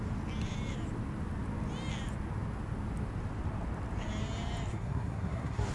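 Siamese cat meowing three times in short, high calls, the third one the longest.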